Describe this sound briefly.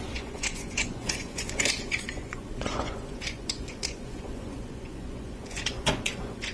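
LEGO plastic pieces clicking and snapping together as they are pressed onto a plate and handled, a string of irregular small clicks and rattles.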